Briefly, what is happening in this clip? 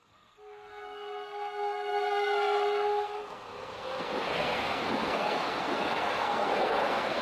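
HŽPP multiple-unit passenger train sounding its horn in two long blasts.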